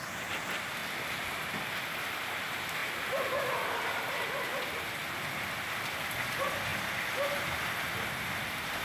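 Steady rain falling in a thunderstorm, an even hiss of rain on roofs and ground.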